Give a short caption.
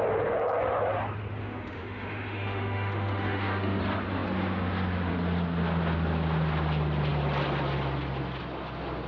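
Low, steady drone of a C-130 Hercules' four turboprop engines and propellers passing overhead, mixed with the rush of the escorting Eurofighter Typhoon jets.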